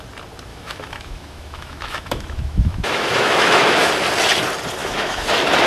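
A plastic tarp being pulled off a pop-up camper, rustling and crinkling loudly from about two and a half seconds in, after a few light clicks and knocks.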